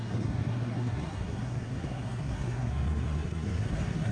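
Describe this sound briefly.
City road traffic: vehicle engines running and passing in a steady low rumble.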